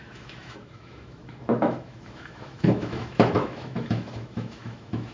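A few light knocks and handling sounds as a plastic jelly bean canister is handled and set down on a wooden table. These are followed by a run of short, muffled sounds, about two or three a second.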